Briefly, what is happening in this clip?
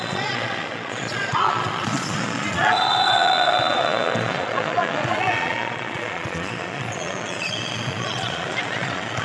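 Volleyball being hit and bouncing on a hardwood gym floor, with players and spectators talking and shouting, all echoing in a large sports hall.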